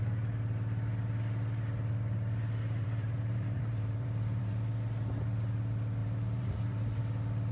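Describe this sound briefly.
Boat engine running at a steady speed, an even low drone that does not change.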